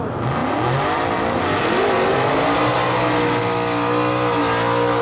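Drag race car's engine revving hard: the pitch climbs over about the first two seconds, then holds at high revs, loud and steady.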